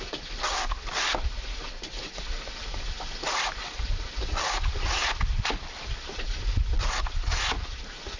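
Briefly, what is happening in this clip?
A long chopping blade slicing thin rounds off a banana stem: about a dozen short, crisp cutting strokes at an uneven pace, often two in quick succession.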